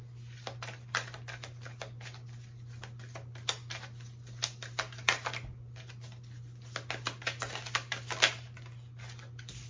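Tarot cards being handled: shuffled and laid out in a run of quick, light flicks and clicks, thickest about halfway and again near the end, over a steady low hum.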